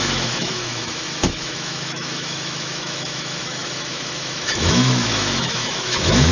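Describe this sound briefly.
VW Mk7 Golf GTI's turbocharged 2.0-litre four-cylinder, fitted with a Borla S-Type exhaust and APR intake, idling and being revved while parked.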